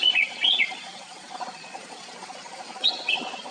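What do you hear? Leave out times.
Red-whiskered bulbul singing.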